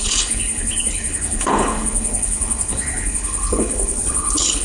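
Small kitchen handling sounds as spice powder is pinched from a stone mortar into a steel soup pot: one sharp click about a third of the way in, and light, high metallic jingling near the start and again near the end.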